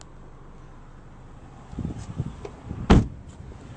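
Handling noise inside a car cabin: quiet at first, then small knocks and rustles, and one loud sharp thump about three seconds in.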